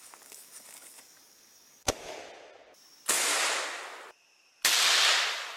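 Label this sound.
shotgun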